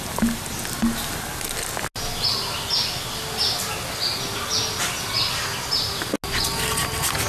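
A couple of sharp knocks, then a bird calling in short falling chirps about twice a second. Near the end, a knife chops through a raw purple sweet potato onto a wooden chopping board in a quick run of sharp clicks.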